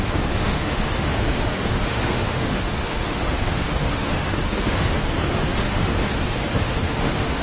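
Hunter Low Profile ceiling fan running at speed: a steady, even rush of moving air.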